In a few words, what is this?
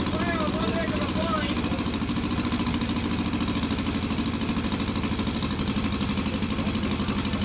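model engine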